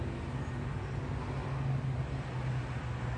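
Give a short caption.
Steady rush of air from a hot air rework station's nozzle, blowing onto a BGA reballing stencil to melt the solder balls onto the HM65 chip.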